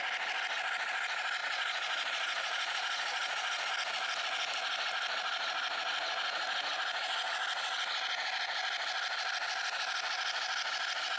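O-gauge three-rail model train, a steam locomotive pulling passenger cars, running past close by: a steady, even rattling whir of wheels on track and motor that does not change.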